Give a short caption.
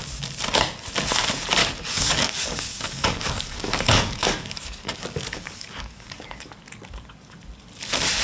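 Clear plastic cling film crinkling and crackling as a cat pushes and claws its way through the stretched sheet, in irregular bursts.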